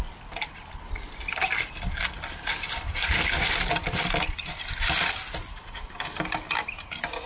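Plastic-bottle cordage crinkling and crackling as it is wrapped and pulled tight around a branch, with hand-handling rustles, in irregular faint bursts that are densest around the middle.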